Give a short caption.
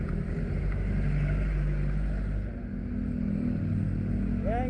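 A 1972 Volkswagen Beetle's air-cooled flat-four engine running, its pitch rising and falling as it is revved gently.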